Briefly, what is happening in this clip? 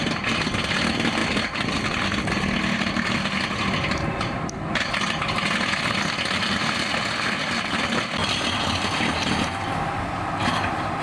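Fendt 942 Vario tractor running under load while its Bugnot stone crusher grinds and smashes rock, a loud steady grating din over the engine.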